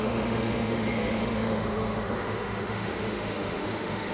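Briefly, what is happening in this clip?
Yamaha Superjet stand-up jet ski's 61X two-stroke twin engine running on its trailer, out of the water, idling steadily.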